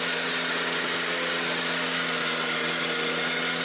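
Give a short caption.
Ventrac 4520Z's diesel engine running steadily at working speed, driving the KC180 stump grinder wheel as it cuts into a stump.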